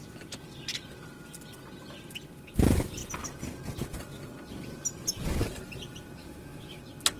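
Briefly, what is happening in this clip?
European goldfinches giving faint high twittering chirps, among several brief rushing noises.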